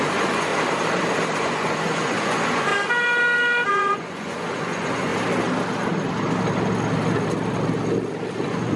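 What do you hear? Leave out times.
A 7¼-inch gauge miniature railway locomotive running along the track with a steady low drone.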